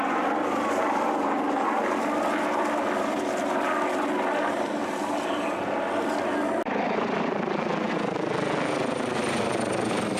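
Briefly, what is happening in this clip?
Firefighting helicopter flying low overhead on a water drop, its rotor and turbine engine loud and steady, the pitch sweeping up and down as it passes over.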